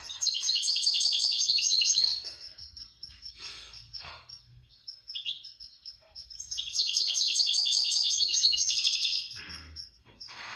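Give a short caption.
Small caged songbird singing.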